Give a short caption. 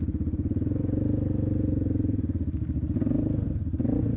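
ATV engine running under throttle as the quad is ridden along a dirt trail, its pitch rising and falling with the throttle.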